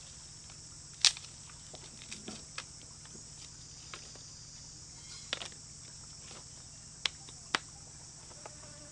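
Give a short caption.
Small stick fire crackling.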